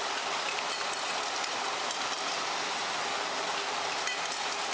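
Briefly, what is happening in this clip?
Glass vial forming machine running: a steady hiss from its rows of gas burner flames heating the glass tubing, with light clicks and clinks from the machine's moving heads.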